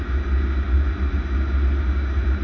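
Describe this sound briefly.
A Lockheed T-33 Shooting Star's Allison J33 turbojet idling steadily, heard from the open cockpit with a heavy low rumble.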